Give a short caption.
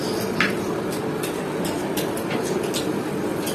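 Two people eating by hand: irregular short clicks and smacks of chewing and of fingers tearing fried luchi and dipping it into chicken curry on plates, over a steady low background hum.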